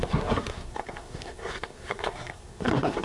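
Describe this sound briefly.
Plastic packaging and a cardboard box being handled and rummaged through.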